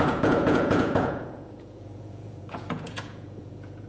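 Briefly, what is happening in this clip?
Knuckles knocking rapidly on a wooden flat door.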